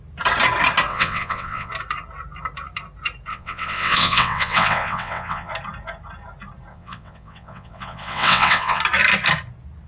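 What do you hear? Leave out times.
Small balls rolling and rattling through a plastic marble run's tubes and spiral funnels, one ball after another, about four runs in all. Each run ends with sharp clicks as the ball drops and knocks into the row of balls in the collecting tray.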